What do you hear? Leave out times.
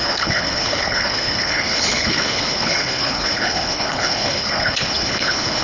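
Insects keep up a steady high-pitched drone, with faint ticking beneath it. A few sharp clicks and smacks break through.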